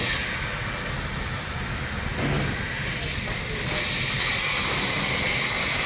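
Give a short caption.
CNC plasma cutter torch cutting metal sheet: a loud steady hiss of the arc and its air flow. The hiss swells and falls back in three long spells.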